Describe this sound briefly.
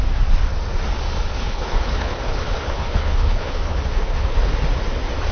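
Small sea waves breaking and washing up a pebble-and-sand shore, with wind buffeting the microphone as a gusting low rumble.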